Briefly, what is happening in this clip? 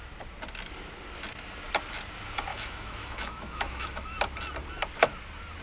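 Spanner being worked on a windstop bracket bolt: a string of irregular, sharp metallic clicks and taps, some louder than others.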